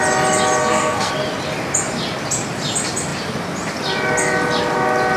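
Small birds chirping outdoors, with many short, quick falling calls over faint background noise. A steady chord of held tones sounds at the start, fades out about a second in, and returns about four seconds in.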